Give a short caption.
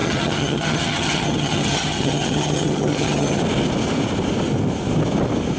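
Boeing 737-800's CFM56-7B turbofan engines running at low taxi power: a steady jet rush with a faint high whine, holding level throughout with no spool-up.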